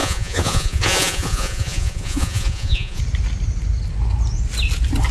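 Dry bamboo leaves and twigs crackling in a few short snaps as hands work in the leaf litter, then quieter. A bird gives a short falling chirp twice, about two seconds apart, over a low steady rumble of outdoor background noise.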